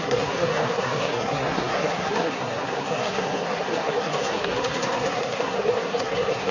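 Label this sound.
diesel locomotive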